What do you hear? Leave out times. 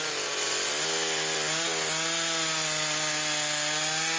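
Pioneer P60 two-stroke chainsaw cutting through a large log under load, its engine note holding fairly steady with slight wavers.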